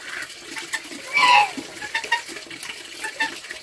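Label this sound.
duck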